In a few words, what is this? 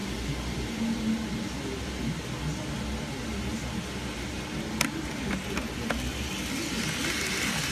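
model train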